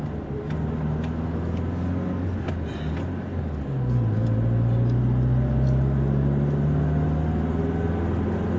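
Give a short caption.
Car engine and tyre noise heard from inside the cabin while driving at highway speed.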